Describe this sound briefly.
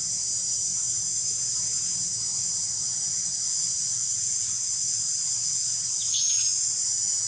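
Steady high-pitched chorus of insects buzzing without a break.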